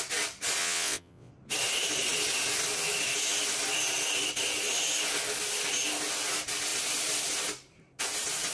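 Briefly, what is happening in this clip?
Compressed-air abrasive blaster in a blast cabinet hissing steadily as it strips an aluminium engine flywheel and other two-stroke brush cutter engine parts, with a few short breaks in the blast.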